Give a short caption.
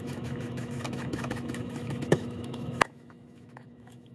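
Wide paintbrush sweeping damp worm castings and coconut coir across the bottom of a plastic tub.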